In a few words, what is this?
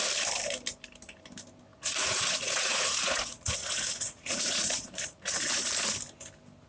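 packaging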